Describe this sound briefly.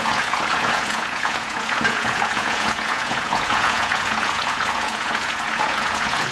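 A whole fish shallow-frying in hot oil in a non-stick pan: a steady sizzle with fine crackles throughout.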